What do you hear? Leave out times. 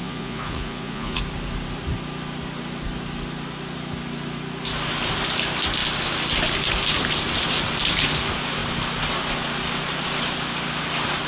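Running water splashing onto a wet cutting board as whole salmon are rinsed and filleted.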